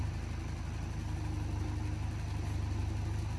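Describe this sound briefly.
Heavy diesel engine running steadily with a deep drone.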